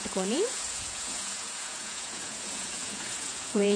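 Tomato and red-chilli chutney frying in oil in a nonstick kadai: a steady, soft sizzling hiss.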